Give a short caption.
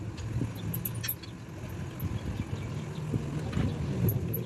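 Steady low vehicle rumble under scattered sharp metallic clicks and clinks of steel engine parts, the timing-cover plate and gasket, being handled against the engine block.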